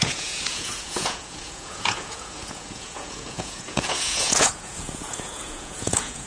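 Handling noise from a handheld phone: scattered light clicks and rubs, with one loud knock about four seconds in.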